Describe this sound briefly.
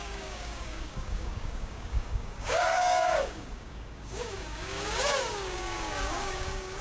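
Small quadcopter's four DYS BE1806 brushless motors whining overhead, the pitch rising and falling with the throttle. There are about four louder punches.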